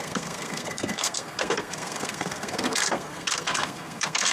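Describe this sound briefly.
Metal clicking and scraping as the bolts along the bottom of an aluminum body panel on a steel frame rail are worked with an L-shaped hex key. It comes in irregular bursts, some of them rapid runs of clicks.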